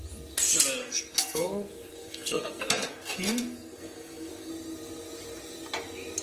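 Steel saucepan knocking and clanking against the pan supports of a gas stove as it is set on a freshly lit burner, with several sharp metal knocks in the first three seconds. Under it runs the low steady rumble of the burning gas flame.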